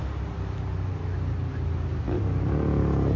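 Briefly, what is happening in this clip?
A motor vehicle engine running and coming closer, growing steadily louder.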